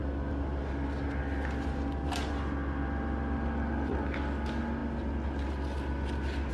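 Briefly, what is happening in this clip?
Scattered metal clinks and knocks.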